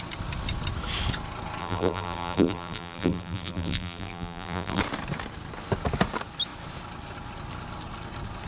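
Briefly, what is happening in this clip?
Hard plastic tackle boxes knocking and clicking as a lid is lifted and a lure box opened and rummaged through. Behind it, the steady low rumble of the boat's outboard motor running at trolling speed.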